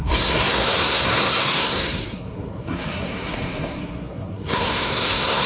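A man's deep, forceful breathing through the nose in bhastrika pranayama: a long rushing breath of about two seconds, a quieter stretch, then another long rushing breath near the end.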